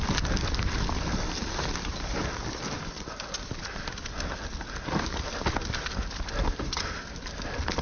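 YT mountain bike riding fast down a dirt woodland trail: tyres rumbling over the ground, with the frame and chain rattling and irregular sharp knocks as it hits roots and bumps.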